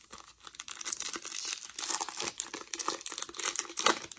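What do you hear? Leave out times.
A cardboard trading-card blaster box being pulled and torn open.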